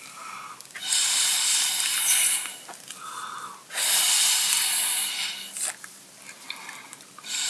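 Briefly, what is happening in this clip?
Long puffs of breath blown through a drinking straw onto wet acrylic paint, pushing it across the canvas.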